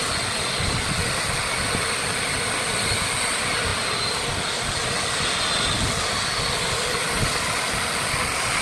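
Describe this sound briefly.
Angle grinder with a sanding disc pressed against a spinning wooden workpiece on a wood lathe: a steady high whine over a continuous sanding hiss.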